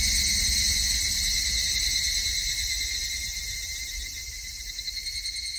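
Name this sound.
cricket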